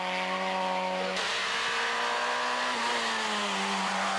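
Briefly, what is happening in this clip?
Rally cars' engines running hard at high revs, the pitch dropping and climbing again through gear changes and braking. The sound jumps abruptly from one car to the next a few times.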